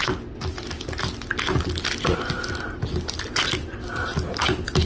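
Foil wrappers of sealed Pokémon booster packs crinkling as the packs are shuffled by hand, in irregular crackles and rustles.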